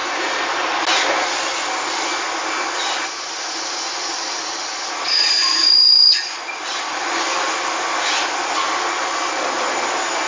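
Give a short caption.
Five-axis CNC machining center at work.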